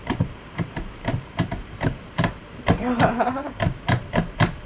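Mini electric sewing machine stitching slowly, its needle mechanism clacking about three times a second in an even rhythm. A short murmur of a voice comes about three seconds in.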